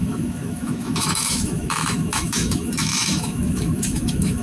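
Hands handling a small hollow plastic doll: a few short scraping rustles and light plastic clicks, starting about a second in.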